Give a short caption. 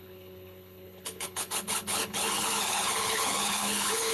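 Cordless drill boring a small hole in a small wooden block: a few short trigger blips.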